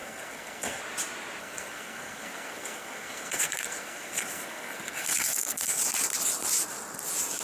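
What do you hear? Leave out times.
Handling noise from a phone camera as it is picked up: a few scattered clicks.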